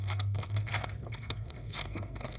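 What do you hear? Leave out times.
Thin aluminium foil wrapper of a chocolate surprise egg being peeled off and crinkled by hand: continuous crackling and tearing.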